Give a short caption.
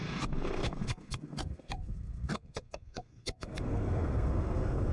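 A camera tumbling across an asphalt road.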